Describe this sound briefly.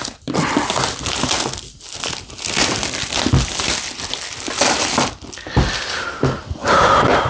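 Plastic shrink wrap on a board game box crinkling and tearing as it is pulled off by hand, in irregular bursts of crackling.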